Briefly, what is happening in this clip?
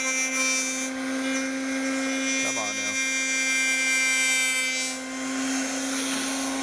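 Table-mounted router running at full speed with a steady high whine, its Wood River 45-degree lock miter bit cutting the profile into the edge of a poplar board as it is pushed along the fence.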